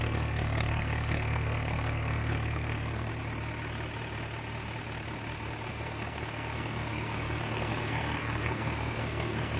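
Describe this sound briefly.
Mahindra Yuvo 415 DI tractor's four-cylinder diesel engine running steadily at constant speed while it powers the mung bean threshing.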